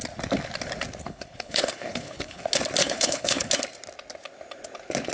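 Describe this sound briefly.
Paintball match on the field: paintball markers firing in clusters of sharp pops and clicks, over rustling and handling noise from the player's gear.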